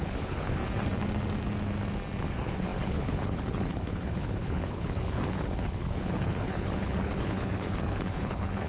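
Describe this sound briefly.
Small multirotor drone's propellers buzzing steadily, a constant hum over rushing noise.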